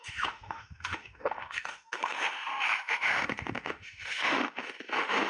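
Reshaped foam ice coated in matcha powder being bitten and chewed, heard close to the mouth: continuous crunching with a quick run of sharp cracks about halfway through.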